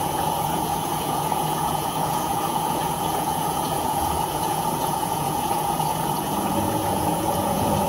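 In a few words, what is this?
washing machine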